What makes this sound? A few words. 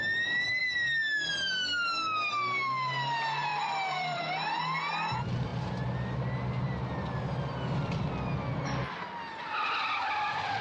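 police siren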